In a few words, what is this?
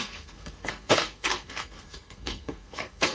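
playing cards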